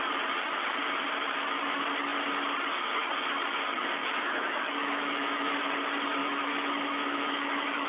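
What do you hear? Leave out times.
Steady hiss of an open space-to-ground radio channel.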